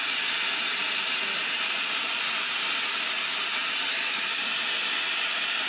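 Lampworking bench torch burning with a steady, even hiss of gas jetting through the flame.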